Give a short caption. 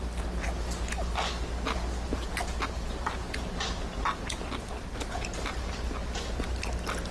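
Close-up chewing and biting of food, with many scattered small crunchy clicks, over a steady low hum.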